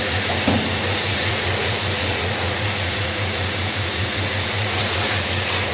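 Steady mechanical hum and hiss of room machinery, with a few short faint spritzes from a hand spray bottle, mostly near the end.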